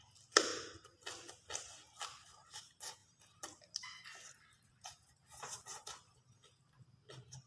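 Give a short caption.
Close-up eating sounds: a person chewing and crunching grilled fish and rice with the mouth near the microphone, in irregular wet clicks and smacks.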